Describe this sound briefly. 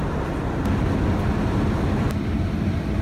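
Steady in-cabin noise of an Airbus A319 in flight: a low drone with a hum under it and a hiss above.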